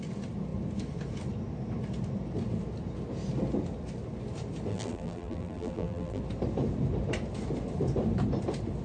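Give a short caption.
Running noise heard inside an N700 series Shinkansen car as the train slows into a station: a steady low rumble with scattered clicks and knocks from the wheels on the rails.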